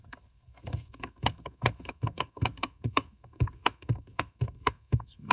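Plastic center console of a 2006 Honda Civic Si rocked back and forth against its retaining clips, knocking and clicking about four times a second. Something is still holding the console in place.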